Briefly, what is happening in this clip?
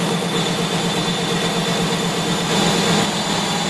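Loud steady running of a Geoman web-offset newspaper press and its delivery conveyors: a dense mechanical din with a steady high whine and a low hum. The mix changes abruptly several times.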